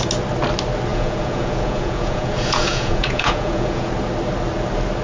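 A few scattered clicks of a computer mouse and keyboard, the sharpest about three and a half seconds in, over a steady low hum.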